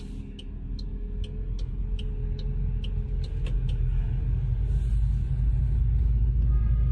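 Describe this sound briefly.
Inside the cabin of a BAIC X55 with the 1.5-litre turbo engine and CVT, pulling away.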